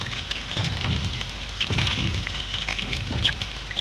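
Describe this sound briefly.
Wet sloshing and squelching of thick liquid, in irregular, uneven pulses with no steady rhythm.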